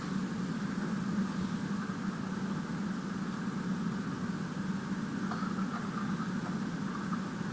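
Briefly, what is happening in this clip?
Steady machine hum from an automatic welding line for refrigeration compressor shells.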